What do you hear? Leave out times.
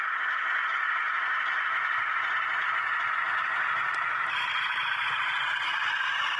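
Model diesel locomotive with a DCC sound decoder pulling away.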